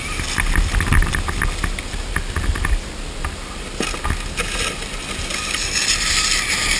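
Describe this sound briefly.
Low rumble and handling noise on the camera's microphone, with irregular crunching knocks and, at times, a faint whine rising and falling from a scale RC crawler truck's electric motor as it climbs over snowy rocks.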